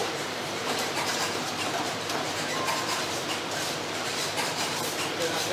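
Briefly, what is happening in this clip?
Electric cotton candy machine running steadily, its heated spinning head throwing out sugar floss as it is wound onto a stick: a constant mechanical hum with an even noise over it.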